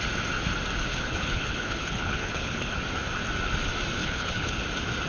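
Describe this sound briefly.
Chain pickerel fillets frying in oil in a skillet: a steady sizzle with an occasional small pop.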